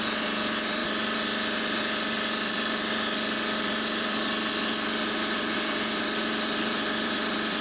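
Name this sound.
air compressor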